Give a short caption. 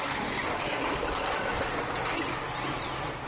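RC buggies racing on a dirt track.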